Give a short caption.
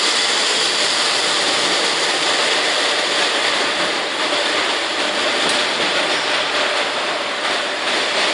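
Steady mechanical running noise of a carton packaging line's powered roller conveyors, with faint scattered knocks.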